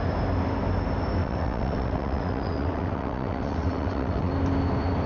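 Rocky Mountaineer passenger cars rolling slowly past on the rails: a steady rumble of wheels on track under a constant low diesel engine hum, with a faint thin high whine that sags slowly in pitch.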